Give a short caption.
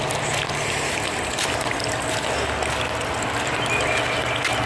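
Swimming pool water trickling and lapping.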